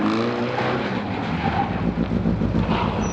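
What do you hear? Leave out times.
Pre-war vintage sports car engine revving hard, the revs climbing and dropping over and over as the car accelerates, slows and turns between cones in a timed driving test.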